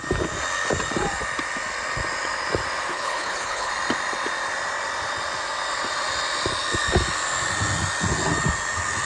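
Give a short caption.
Electric demolition hammer with a chisel bit running steadily while hacking old render off a brick wall, with irregular knocks of the chisel and falling render.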